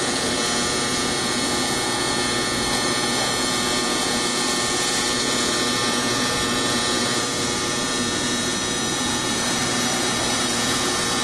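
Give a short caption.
Welding arc on cast aluminum making a steady electric buzz.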